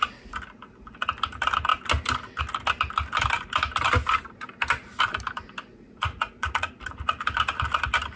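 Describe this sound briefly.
Typing on a GK61 60% mechanical keyboard with Gateron Red linear switches: fast runs of clacking keystrokes broken by short pauses.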